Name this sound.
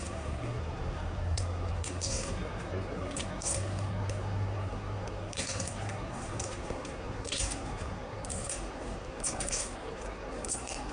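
food preparation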